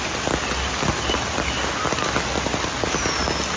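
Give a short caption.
Steady rain, with frequent sharp drop hits on an umbrella overhead.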